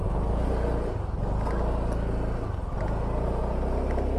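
A motor vehicle's engine running steadily, with a low hum and road noise while driving.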